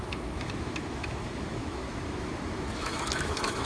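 River ambience heard from a small boat: a steady low rumble with faint scattered ticks, and a short cluster of crackling clicks about three seconds in as a hooked catfish is brought toward the boat.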